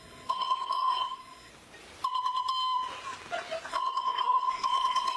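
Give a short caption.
Plastic toy trumpet blown on one high note.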